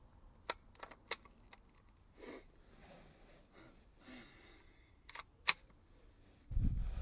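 Metal and plastic clicks and snaps as a KJW KC-02 gas airsoft rifle is handled, with two sharp snaps standing out, about one and a half seconds in and about five and a half seconds in. A loud low rumble starts about six and a half seconds in.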